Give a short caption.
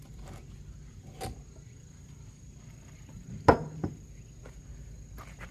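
Heavy wooden thuds and knocks as a large firewood log is tipped over onto its side and a sledgehammer is handled on a concrete floor.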